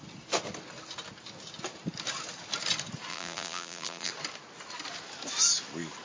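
Outdoor ambience: scattered light clicks and knocks, with a few faint short bird calls near the end.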